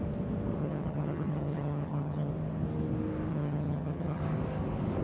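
Steady engine drone of a large motor yacht cruising past, a constant low hum with a few steady higher tones.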